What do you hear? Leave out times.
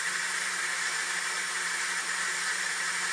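Steady electric fan whir from a Ryobi 1000 W power inverter and the humidifier running on it under load.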